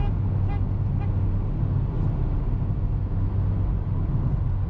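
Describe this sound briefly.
Steady low rumble of a car's engine and tyres on the road, heard from inside the cabin while cruising.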